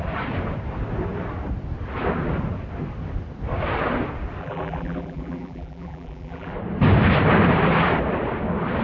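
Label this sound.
volcano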